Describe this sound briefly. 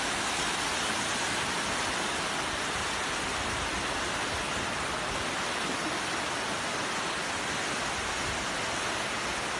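Fast-flowing floodwater rushing past, a steady, unbroken noise of churning water.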